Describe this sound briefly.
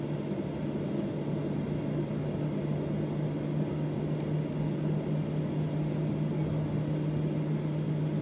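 Steady cabin drone of a Boeing 737-900ER taxiing, its CFM56-7B engines at idle, heard from a window seat.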